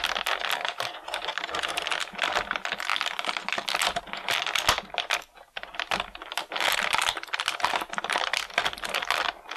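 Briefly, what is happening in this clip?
Thin clear plastic blister tray crackling and crinkling as an action figure is pried out of it, a dense, irregular run of clicks with a few sharper snaps.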